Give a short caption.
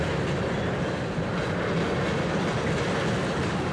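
Norfolk Southern freight train rolling past with a loud, steady rumble of locomotives and cars.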